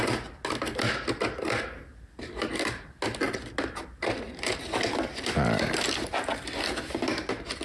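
Plastic packaging handled by hand: a stiff plastic tray and bagged accessories being rummaged through, giving rapid irregular clicks and taps with rustling of thin plastic bags.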